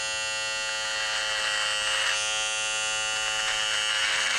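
Electric hair trimmer running with a steady hum as its blade cuts beard hair along the line behind the jaw, with a rougher rasp as it bites into the hair about one and a half seconds in and again near the end.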